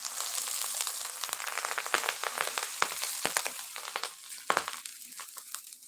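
Hot ghee with fried onions and cumin poured over cooked rice, sizzling and crackling loudly, then dying away over the last second or two.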